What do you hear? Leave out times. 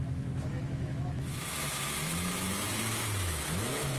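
Lada 2101 rally car's engine: idling steadily.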